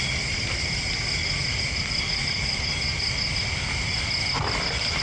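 Night chorus of crickets trilling steadily, one higher pulsing trill over a lower steady one. A single soft low thump about four and a half seconds in.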